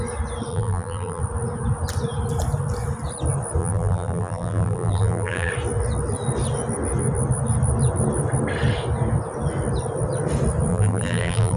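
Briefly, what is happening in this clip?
Insect trilling: a high-pitched, rapidly pulsing trill that runs on steadily.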